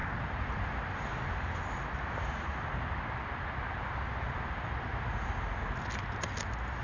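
Steady outdoor city ambience: a continuous noisy rush with a low rumble, and a few sharp clicks near the end.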